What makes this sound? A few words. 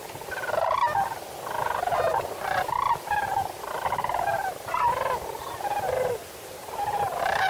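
crane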